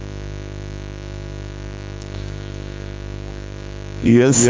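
Steady electrical hum from a sound system between verses. About four seconds in, a man's amplified voice starts loudly, chanting Quran recitation.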